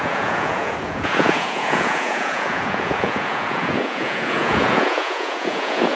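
Heavy wind buffeting the microphone, with gusty low thumps over a steady rushing roar; the sound changes abruptly about one and a half seconds in.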